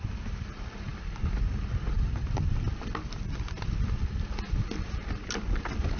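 Specialized Turbo Levo electric mountain bike riding down a dirt singletrack: a low rumble of tyres on the trail, with scattered sharp clicks and knocks as the bike rattles over bumps.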